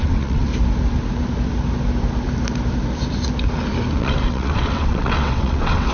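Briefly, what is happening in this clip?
A spoon scraping and crunching through oven-baked cornstarch chunks in a pan, in scattered bursts, over a steady low hum.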